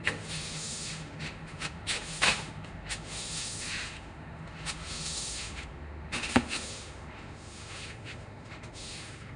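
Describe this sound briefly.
A broom sweeping sand across a tiled floor in repeated hissing swishes, with a few sharp knocks.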